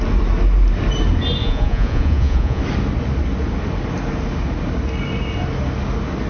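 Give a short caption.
Steady low background rumble.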